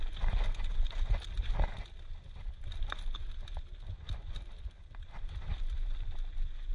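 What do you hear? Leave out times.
Mountain bike descending a dirt trail at speed: steady wind rumble on the microphone, tyres on dirt, and the bike rattling and clattering over bumps, with many short knocks throughout.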